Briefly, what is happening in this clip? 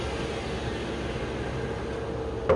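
Steady hum of a ShopBot CNC router with its spindle winding down after a cut in plywood.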